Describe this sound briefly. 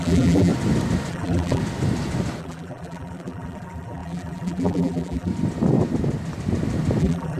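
Pickup truck's 3.9 L V6 gas engine idling.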